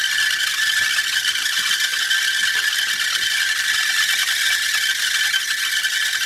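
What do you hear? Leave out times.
Orbeez water-absorbing polymer balls skittering and bouncing on a hot frying pan, giving a steady high hiss with a few held whistling tones. The balls ride on a layer of their own steam (the Leidenfrost effect), so they bounce instead of settling or burning.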